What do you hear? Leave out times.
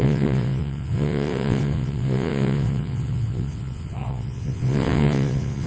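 Chevy V8 on an engine run stand, revved repeatedly by hand at the throttle linkage of its throttle-body fuel injection. The pitch rises and falls with each of several blips.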